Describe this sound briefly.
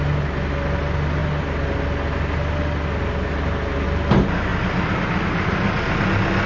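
Diesel engine of a Takeuchi TB250 mini excavator running steadily at low revs.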